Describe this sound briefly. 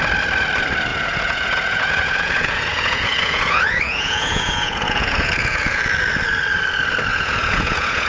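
Radio-controlled racing saloon car's motor running close to the on-board camera with a steady high whine.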